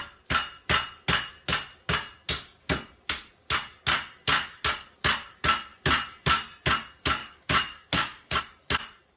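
Meat mallet pounding chicken breasts inside a plastic zip-top bag on a board, a steady run of sharp blows about two and a half a second, flattening the breasts thinner.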